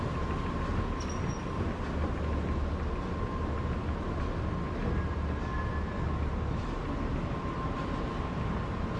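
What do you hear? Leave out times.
Escalator running, a steady mechanical rumble with a constant hum riding over it.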